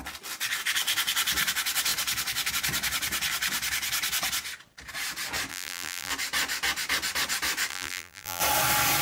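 A rusty steel knife blade being sanded by hand: two bouts of quick, even back-and-forth rubbing strokes. About eight seconds in, a louder, steady whirring with a faint whine takes over.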